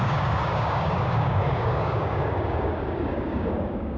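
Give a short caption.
The twin IAE V2500 jet engines of an Airbus A321-231 at takeoff thrust.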